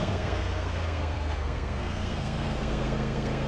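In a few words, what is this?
UTV engine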